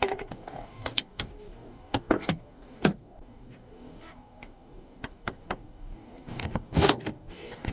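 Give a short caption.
Scattered sharp clicks and taps of hands working a Hongqi LS7's interior fittings.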